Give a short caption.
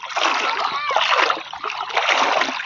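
Water splashing and sloshing in irregular bursts as a man wades in knee-deep water, hauling in a fishing net.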